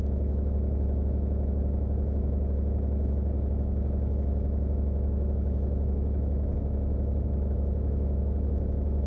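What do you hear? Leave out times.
Jabiru 250 light aircraft's air-cooled six-cylinder engine and propeller running steadily at taxi power as the plane lines up on the runway before takeoff: an even, deep drone that neither rises nor falls.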